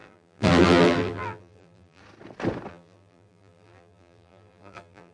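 A single loud gunshot about half a second in, followed about two seconds later by a quieter sudden knock.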